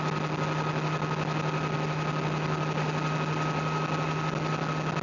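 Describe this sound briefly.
Helicopter in flight heard from inside the cabin: the engine and rotor give a loud, steady drone with a constant high whine above it.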